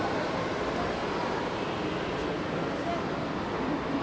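Shopping-mall hall ambience: a steady wash of noise with indistinct voices in the background.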